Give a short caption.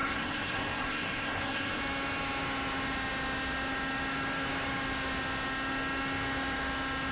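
Model helicopter's engine and rotor running steadily in flight, heard from very close by the onboard camera, loud and nearly constant in pitch with only a slight waver.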